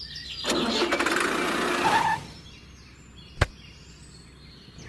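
An engine-starting sound for a toy tractor: a rattling stretch of about a second and a half, led in by a quick rising whistle. Later there is a single sharp click and a softer stretch of rattling noise.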